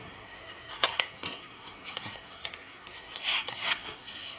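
Hands handling cardboard packing and plastic bubble wrap: scattered light taps and clicks, then a rustle of plastic near the end.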